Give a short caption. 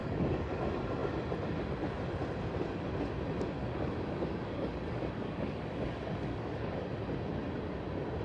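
BNSF freight train cars rolling past on the rails.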